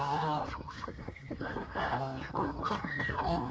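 Several domestic geese honking, their calls overlapping and repeating.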